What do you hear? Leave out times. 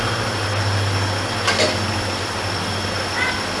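Chicken curry cooking in a nonstick pot on a gas burner.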